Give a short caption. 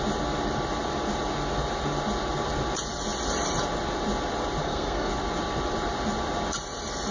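Keystrokes on an old computer terminal keyboard.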